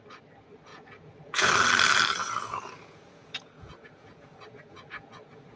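A loud, frustrated exhaled sigh lasting about a second, starting a little under one and a half seconds in, at a losing scratch-off lottery ticket. Short, light scratching strokes on the ticket come before and after it.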